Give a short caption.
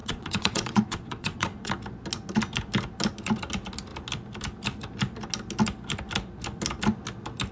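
Fast typing on an RK Royal Kludge typewriter-style mechanical keyboard with round keycaps: a dense, uneven run of clicky keystrokes.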